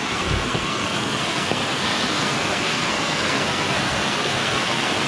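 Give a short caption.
White water rushing down a small stony weir, a steady loud rush that starts abruptly at the cut.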